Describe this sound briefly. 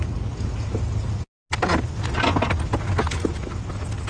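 Scattered light clicks and taps of a new aluminium A/C condenser and the surrounding metal and plastic as it is handled and worked into place in a pickup's front end, with a steady low hum underneath.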